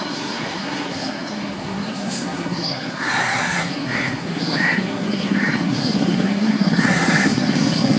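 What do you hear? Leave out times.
Birds calling in a tree.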